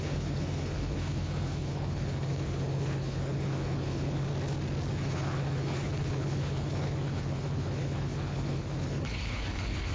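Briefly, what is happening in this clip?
Steady low drone of a warship's machinery heard on deck, its engines and ventilation blowers humming.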